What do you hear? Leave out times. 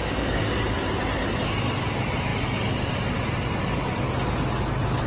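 Massey Ferguson 860 combine's engine running steadily as the machine is backed out of its shed.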